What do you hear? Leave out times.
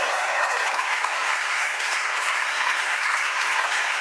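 Audience applauding steadily.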